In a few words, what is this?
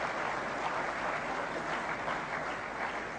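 applause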